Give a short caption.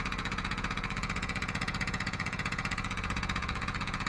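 Fishing boat's engine running steadily at cruising speed under the rush of the bow wave.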